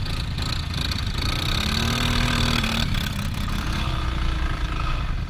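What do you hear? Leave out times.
Vehicle engine running, its pitch rising and falling as it revs up and eases off several times.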